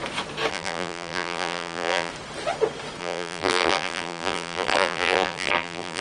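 Doll box being handled and opened: irregular rustling and clicks of cardboard and plastic, with a few sharper clicks about three and a half to five and a half seconds in, as the tabs holding the doll inside are worked loose.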